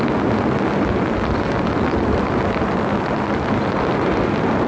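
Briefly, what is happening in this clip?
Steady rain falling, an even hiss dotted with many small ticks of drops striking close by.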